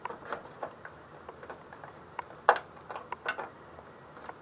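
Irregular clicks and light scraping as a can opener cuts its way around the thin sheet-steel lid of a sealed Soviet ammunition tin, with one sharper snap a little over halfway through.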